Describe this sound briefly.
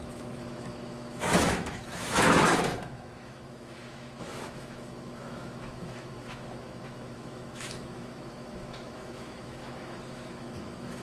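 Frigidaire FHWC253WB2 wall air conditioner's metal chassis being slid out of its steel wall sleeve.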